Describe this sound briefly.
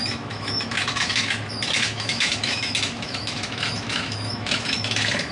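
Toy marble run in motion: glass marbles clacking and rattling through plastic tracks, tubes and drops in a constant irregular patter of clicks, over the steady hum of its lift motor.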